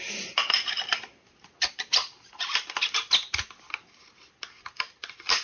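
Irregular small clicks, taps and scratches of parts and tools being handled on a Milsig FSC paintball carbine, with a brief hiss at the start.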